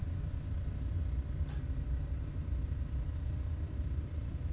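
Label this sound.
rumble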